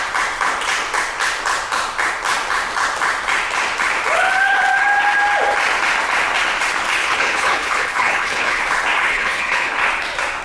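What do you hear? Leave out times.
Concert audience applauding: a dense, steady patter of many hands clapping, with a few brief pitched calls rising out of the crowd.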